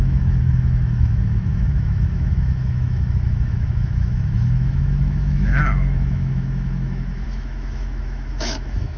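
In-cabin engine and road rumble of a 1990 Nissan Pulsar GTi-R's turbocharged four-cylinder, driving at low speed. The engine note fades over the last couple of seconds as the car slows toward a stop, and there is a short sharp click near the end.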